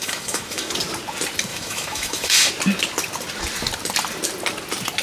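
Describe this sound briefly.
Dry wooden sticks being handled and laid onto an earth-mound stove, with scattered sharp clacks of wood on wood.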